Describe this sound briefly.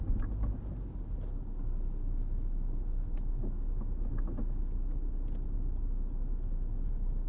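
Car driving on a wet road, heard from inside the cabin: a steady low engine and road rumble with tyre noise, and scattered light clicks.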